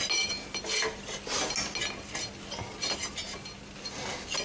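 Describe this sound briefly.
Scattered light metallic clinks and scrapes as a camshaft pulley is worked forward off its shaft by hand.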